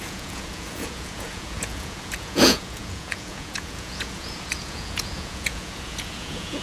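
Beef sizzling on an electric grill pan: a steady hiss with scattered sharp pops and crackles, and one louder burst of noise about two and a half seconds in.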